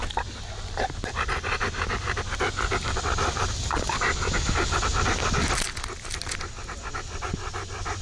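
A dog panting rapidly and evenly right at the microphone, from a camera mounted on the front of its harness. One brief, loud noise about five and a half seconds in.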